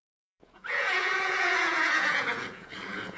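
A horse neighing loudly for about two seconds, starting about a second in, its pitch falling, then trailing off into quieter, uneven sound.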